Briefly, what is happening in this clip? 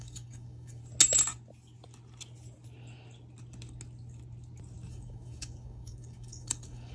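Small metal parts being handled: scattered light clicks and taps.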